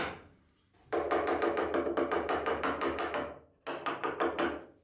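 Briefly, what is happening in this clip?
Steel chisel being struck to chop a mortise in a wooden board: a single knock.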